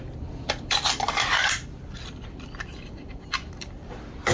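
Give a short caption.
Staplers and a strip of staples being handled.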